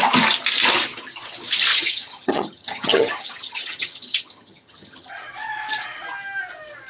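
Wet, soapy skin being scrubbed with a cloth in a run of loud rubbing strokes. About five seconds in, a rooster crows once in the background, a drawn-out call lasting over a second.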